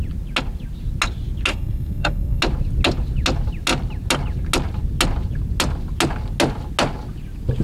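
Repeated sharp strikes of a small hatchet-like hand tool on a joint of a wooden pole frame: about fifteen blows, a little over two a second, starting about half a second in and stopping near the end.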